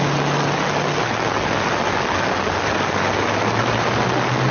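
Heavy rain falling steadily, a dense hiss. A rally car's engine dies away in the first second, and another car's engine comes in and rises in pitch near the end.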